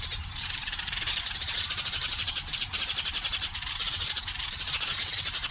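Many Eurasian tree sparrows chirping at once: a loud, dense, unbroken chatter of rapid high chirps, the kind of flock recording played as a lure call to attract sparrows.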